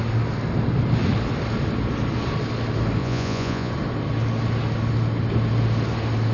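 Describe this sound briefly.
Motor tender's engine running with a steady low hum, under wind on the microphone and choppy water splashing.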